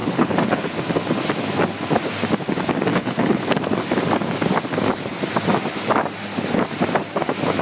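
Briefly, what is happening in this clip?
Wind buffeting the microphone in irregular gusts aboard a fishing cruiser running at speed, over the steady low drone of its engine and the rush of its wake.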